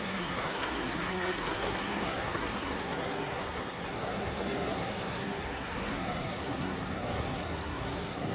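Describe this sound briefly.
City bus engine running close by, over steady street traffic noise.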